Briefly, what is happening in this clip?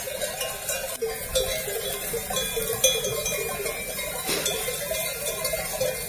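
Many bells worn by a grazing flock of sheep clanking irregularly and overlapping as the sheep walk and feed.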